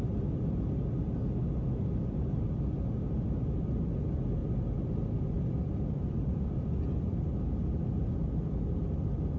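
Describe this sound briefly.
Airbus A320 heard from inside the cabin as it moves along a wet runway: a loud, steady rumble of the engines and airframe.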